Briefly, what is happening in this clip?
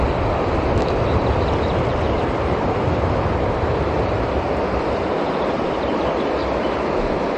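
Steady rush of river water flowing close by.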